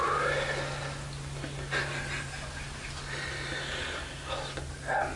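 A man whispering to the camera, breathy speech over a low steady hum.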